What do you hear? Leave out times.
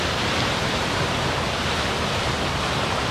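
Steady rushing of a river's current flowing over a shallow rocky shoal.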